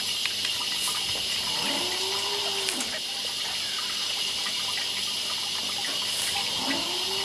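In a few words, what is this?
cow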